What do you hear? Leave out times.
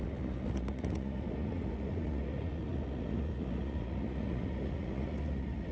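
A car driving at road speed: a steady low rumble of tyres on the road and the running engine.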